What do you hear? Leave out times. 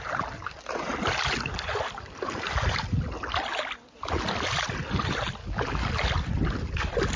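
Water sloshing and splashing in a shallow lagoon, mixed with wind gusting on the microphone.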